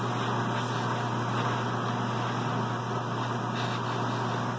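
Airbrush spraying alcohol-thinned paint at about 60 psi: a steady hiss of air, over a constant low hum.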